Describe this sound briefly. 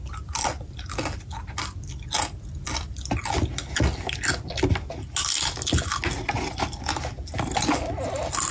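Crunchy tortilla chips being chewed close to the microphone.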